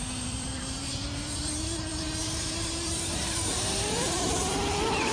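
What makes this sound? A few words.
RC car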